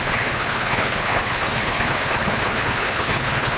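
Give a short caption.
Engine-driven corn sheller at work: its small engine runs steadily under load, under a constant rushing noise of cobs being shelled and kernels pouring out.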